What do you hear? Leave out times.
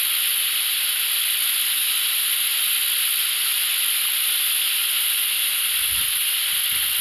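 Steady, even hiss of outdoor riverside ambience.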